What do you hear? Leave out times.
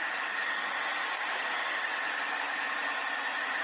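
Two hoverboard hub motors spinning unloaded under throttle from dual brushless controllers: a steady whir with a high whine.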